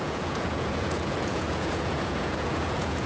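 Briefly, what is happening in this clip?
Steady rushing background noise of an underground railway platform, with a low hum beneath it.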